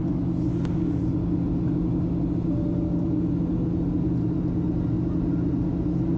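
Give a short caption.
Steady in-flight cabin drone of a Boeing 737-800, engine and airflow noise heard from a window seat over the wing, with a constant low hum.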